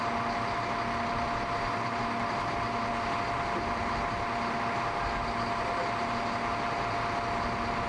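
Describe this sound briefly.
A large bus's engine idling steadily, a constant drone with a steady hum and a faint regular low pulse.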